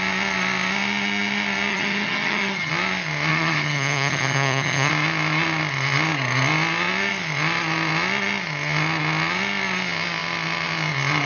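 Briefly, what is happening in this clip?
Small nitro engine of an RC monster truck running, its revs rising and falling over and over as the throttle is blipped.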